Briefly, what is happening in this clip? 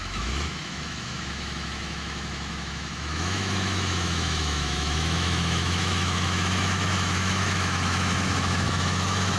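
Belarus MTZ-1221 tractor's D-260 six-cylinder turbodiesel running while pulling a PPO 4-40 plough.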